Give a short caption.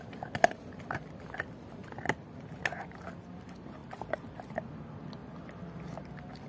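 Rottweiler gnawing a pork bone.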